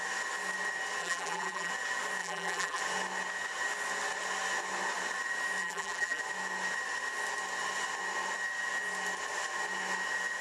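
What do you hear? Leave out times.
A 24-inch Värnamo metal shaper running as it takes a cut: a steady mechanical whine with one strong high tone, and a low pulse that repeats regularly with the working strokes of the ram.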